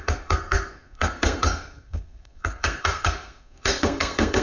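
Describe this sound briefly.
A soft-faced mallet tapping the metal end cap of an electric dirt bike's motor down onto its housing, seating the cap during reassembly.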